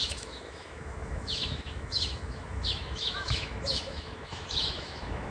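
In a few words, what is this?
bird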